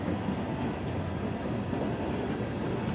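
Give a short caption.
Empty coal cars of a freight train rolling steadily past at close range: the continuous noise of steel wheels running on the rails.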